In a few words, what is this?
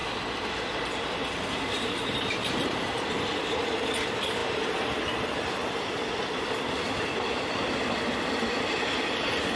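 passenger train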